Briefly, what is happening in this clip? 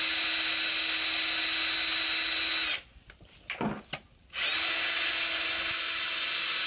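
Irregular knocks and clatters of plastic trays being handled.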